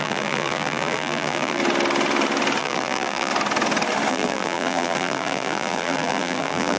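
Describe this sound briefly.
Aerospatiale AS350B single-engine helicopter approaching and landing.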